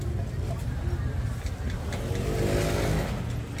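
Street traffic: a steady low rumble of road noise, with a vehicle engine passing close by, swelling to its loudest about three seconds in and then fading.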